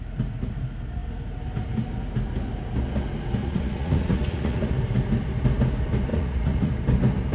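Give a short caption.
Japanese railroad-crossing warning bell ringing steadily as a Hankyu electric train approaches and passes over the crossing.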